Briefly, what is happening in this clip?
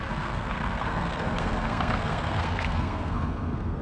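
A car driving past on a snowy street.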